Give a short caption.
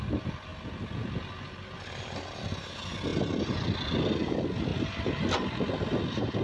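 Sumitomo mini excavator's diesel engine running and working as the machine digs soil and swings its bucket, easing off for a moment and picking up again.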